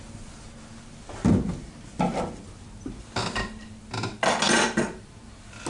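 A handful of irregular knocks and clatters, like small hard objects being handled and set down, with the loudest cluster of them near the end.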